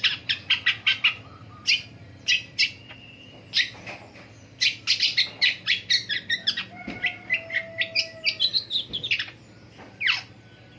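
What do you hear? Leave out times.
Long-tailed shrike (pentet) singing.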